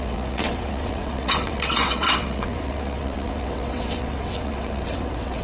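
A few light clicks and taps of a copper perfboard with resistors being handled and turned over on a desk, most of them in a quick cluster in the first half and two fainter ones later, over a steady low hum.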